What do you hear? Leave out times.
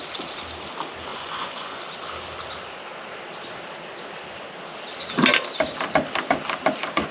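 A sharp click.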